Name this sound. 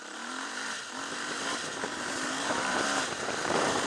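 motorcycle engine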